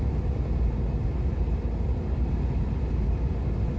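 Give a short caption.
Car driving at speed on a motorway: steady low road and engine rumble, with one brief knock late on.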